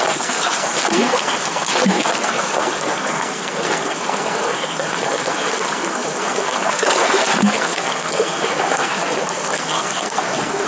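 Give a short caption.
Shallow creek water running steadily.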